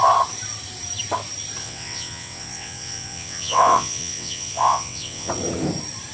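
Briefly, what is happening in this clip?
Domestic hen giving three short clucks while feeding, with a steady high-pitched insect drone behind.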